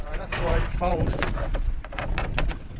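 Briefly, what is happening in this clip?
Anchor chain clinking and rattling as it is hauled hand over hand into a small boat, with frequent sharp clanks of the links, over a low rumble of wind on the microphone.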